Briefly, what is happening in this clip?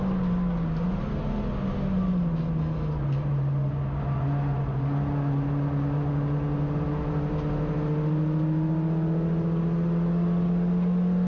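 Mini racing car's engine running hard at high revs.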